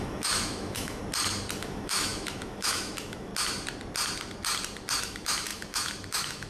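Kemove P10 plastic switch puller tool being pushed in and released by hand over and over, giving about a dozen sharp plastic clicks. A softer click often comes just before each louder one, and the clicks come faster in the second half.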